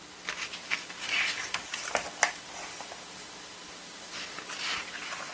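Stiff glossy photobook pages turned by hand: paper rustling and handling clicks as a page is turned, with a sharp tap about two seconds in, then a softer rustle as the next page is lifted.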